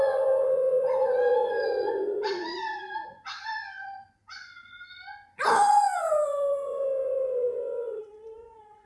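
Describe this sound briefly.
French bulldog howling: two long howls that slide down in pitch.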